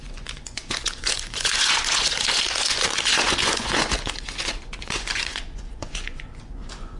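Foil wrapper of a 2022 Bowman Baseball card pack being torn open and crinkled by hand, a dense crackle that builds about half a second in, is loudest for a few seconds, then dies away.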